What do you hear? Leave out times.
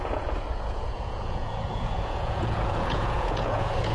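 Honda Hornet 2.0 motorcycle's single-cylinder engine running under way, mixed with steady wind and road noise and passing truck traffic.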